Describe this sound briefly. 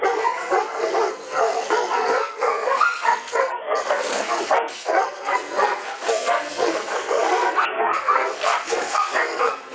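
Many dogs barking and yelping at once, without a pause, their calls overlapping into a continuous din.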